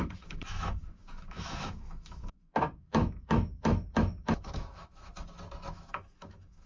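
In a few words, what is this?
hammer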